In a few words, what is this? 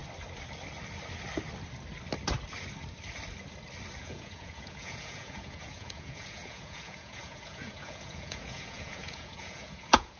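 knocks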